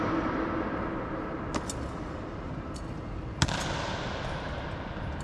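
Sharp knocks from an honor guard's drill movements, echoing in a large stone hall: a faint double click about two seconds in and one loud crack a little later, each leaving a long ringing echo.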